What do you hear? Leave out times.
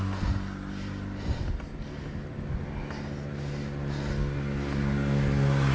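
A motor vehicle's engine running steadily on the road alongside.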